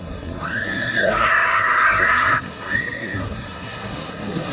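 Log flume boat rushing and splashing down the water channel, with wind buffeting the microphone. A rider gives one long, high scream about a second in and a short one soon after, and voices start up near the end.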